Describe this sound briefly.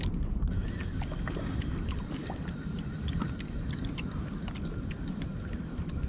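Spinning reel being cranked to retrieve a lure: a quiet run of light, irregular clicks over a low wind rumble on the microphone.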